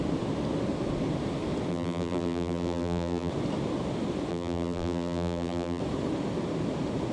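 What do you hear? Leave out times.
Steady rush of whitewater pouring over rocks from a spillway into a creek pool, an unbroken, even roar of moving water.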